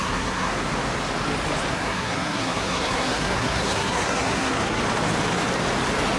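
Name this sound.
bus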